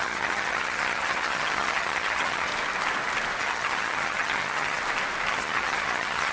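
A large concert audience applauding steadily: a dense, even patter of many hands clapping.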